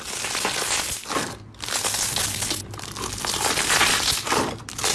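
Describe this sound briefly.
Hands squishing and stretching slime.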